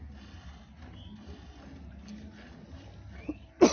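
A Murrah buffalo being hand-milked makes one short, loud sound just before the end, over a faint, steady low hum.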